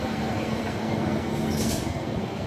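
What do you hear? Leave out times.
Class 153 single-car diesel multiple unit running past along the platform: its diesel engine and the wheels on the rails make a dense rumble that grows louder as it comes alongside.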